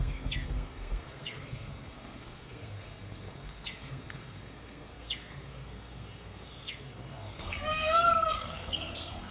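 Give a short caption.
Outdoor birds calling and chirping over a steady high insect drone.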